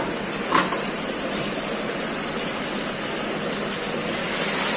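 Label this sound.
pouring liquid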